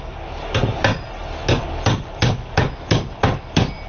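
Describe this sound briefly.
Hammer blows on a heated steel starter ring gear, driving it down onto a 6.9 IDI diesel's flexplate. A few scattered strikes come first.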